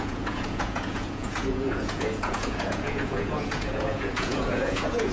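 Low murmur of people talking quietly in a small room, with scattered light clicks and taps throughout.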